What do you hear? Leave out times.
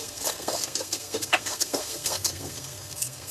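A metal spoon stirring and scraping in a metal kadhai, with many quick clinks and taps over a light sizzle of frying.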